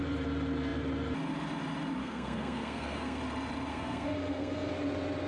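Kioti RX7320 tractor's four-cylinder diesel engine running steadily under load as it pulls a disc-chisel plow, heard close up. Its tone shifts abruptly about a second in and again a little past the middle.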